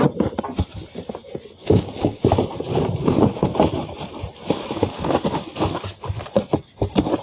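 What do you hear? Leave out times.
Plastic wrapping crinkling and a cardboard box scraping and rustling as items are handled and pushed around inside it. It comes in irregular spells broken by a few short pauses.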